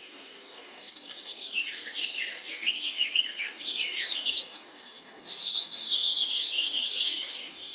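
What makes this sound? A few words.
birds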